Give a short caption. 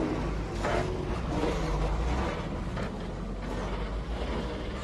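Ashok Leyland tipper lorry's diesel engine running hard under load as the loaded truck climbs out of soft, rutted soil and pulls away.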